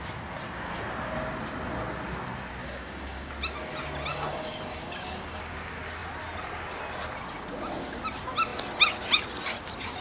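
Six-week-old Belgian Malinois puppies yipping and squealing in short, high-pitched calls, thickest about halfway through and again near the end.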